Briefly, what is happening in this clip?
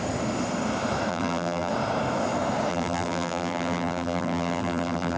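Bombardier Dash 8 Q400 turboprop airliner taxiing, its engines and six-bladed propellers running with a steady drone and a high whine.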